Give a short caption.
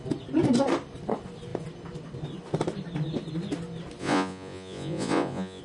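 Kitchen knife knocking on a plastic cutting board as carrots are cut: a few separate sharp knocks at irregular intervals.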